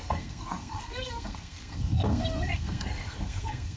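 Indistinct voices of people talking, with a low rumble underneath and one loud, sharp thump a little past halfway through.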